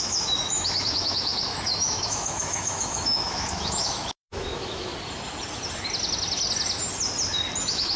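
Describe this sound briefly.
Several small songbirds singing and calling, quick repeated chirps and trills, over steady outdoor background noise.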